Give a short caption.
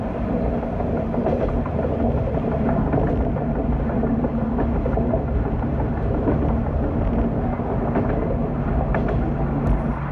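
Diesel railcar running along single track, heard from inside the cab.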